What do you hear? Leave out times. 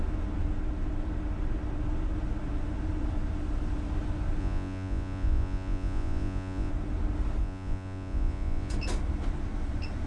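UTTZ-6241.01 (MAZ-203T) trolleybus running along the road, heard inside the driver's cab: a low, steady road-and-drive rumble with a steady hum.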